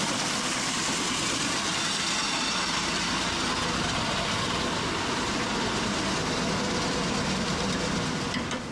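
Grain intake auger running, carrying grain from the trailer pit up into the bottom of the batch grain dryer: a steady machine hum under a continuous hiss of moving grain, with a couple of light clicks near the end.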